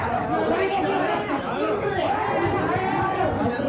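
Several men shouting over one another at once, a loud tangle of raised voices from a brawl being pulled apart.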